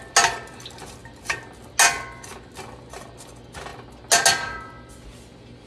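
Metal tongs clinking against a stainless steel pot as sliced onions are spread in it: about six sharp, ringing metallic clinks at uneven intervals, the loudest about one and a half seconds in and a close pair about four seconds in.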